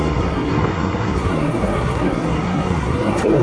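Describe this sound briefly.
Steady low running rumble inside a Linimo 100-series HSST maglev car on the move.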